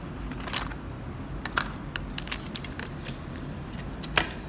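Scattered clicks and crinkles of a clear plastic case and a small bus model being handled, with one sharper click near the end.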